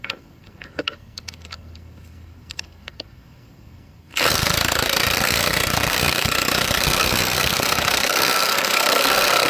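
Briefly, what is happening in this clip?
Two cordless impact wrenches, a Milwaukee M18 Fuel 2767 and a Makita XWT08, hammering at once as they drive lag bolts into a wooden beam.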